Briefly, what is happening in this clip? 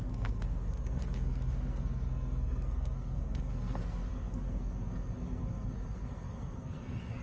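Steady low drone of a ship's diesel engine out on the river, swelling slightly and easing off. Over it come a few light clicks and crunches of footsteps on riverbank rocks.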